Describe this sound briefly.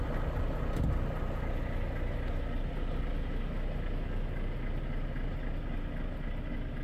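Truck's diesel engine idling steadily.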